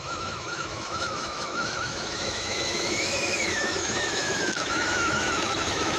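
Electric motors and gear drivetrains of two scale RC rock crawlers whining under throttle as they climb loose rock. The whine wavers, rises to its highest a little past two and a half seconds in, slides back down and cuts off suddenly near the end.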